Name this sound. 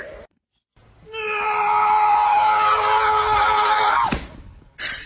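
scream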